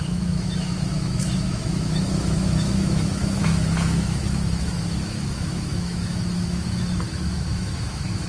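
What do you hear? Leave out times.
Outdoor forest ambience.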